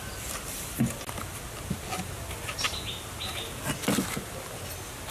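A few sharp knocks of a soda can and bread slices being handled on a wooden cutting board and a baking tray, the loudest about three and a half seconds in. Faint bird chirps in the background.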